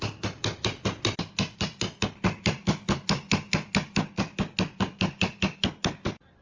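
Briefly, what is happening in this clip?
A steady low hum.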